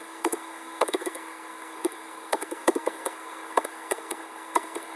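Slow, uneven typing on a computer keyboard: single key clicks, some in quick runs of three or four and some with pauses between, over a faint steady hum.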